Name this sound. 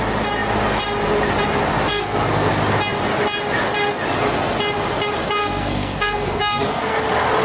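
truck horn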